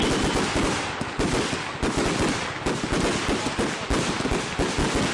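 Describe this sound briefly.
Daylight fireworks battery firing a rapid, dense stream of crackling bangs and reports.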